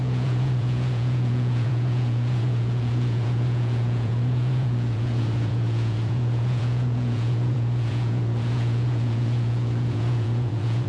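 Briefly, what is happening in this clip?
Personal watercraft engine running steadily at cruising speed.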